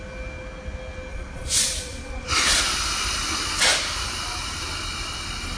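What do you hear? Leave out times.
Compressed-air hiss from an MTR East Rail Line MLR electric train standing at the platform.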